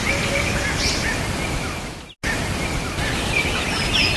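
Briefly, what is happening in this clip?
Several small birds chirping and singing in quick bursts.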